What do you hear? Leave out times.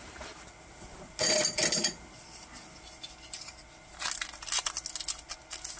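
A small clear plastic bag of watch spring bars is cut and picked open: crinkling plastic, light clicks and handling rustle.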